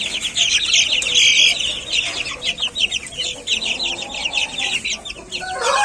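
A flock of month-old Pama chicks peeping in a cage: a continuous chatter of rapid, high, falling peeps. Near the end, a rooster starts to crow.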